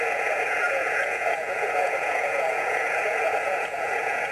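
Yaesu HF transceiver's speaker, tuned to about 14.21 MHz on the 20-metre amateur band, giving a steady hiss of static with a weak, unreadable voice faintly in it.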